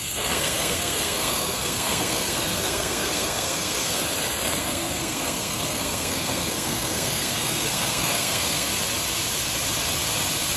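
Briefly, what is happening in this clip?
Water from a garden hose spray nozzle hitting molten-poured aluminum that is still hot in the sand, hissing and sizzling into steam as the casting is quenched.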